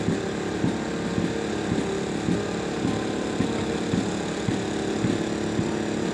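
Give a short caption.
An engine running steadily at one even pitch.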